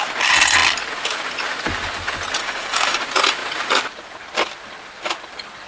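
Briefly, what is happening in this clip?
Fingers rummaging through crisp dried small fish in a cooking pot: irregular scrapes, rustles and clicks of the fish against the pot, in short bursts with pauses between.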